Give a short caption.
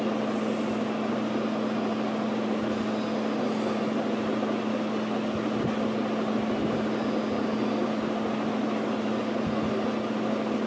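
Steady background hum with an even hiss, one constant low tone throughout and no changes or distinct events.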